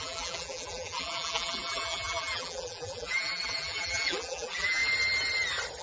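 Huina 1594 1:14 RC excavator's small electric motors whining through their gearboxes in about four bursts of a second or so, each starting and stopping as the arm and bucket are worked. Near the middle, one burst spins down with a falling pitch.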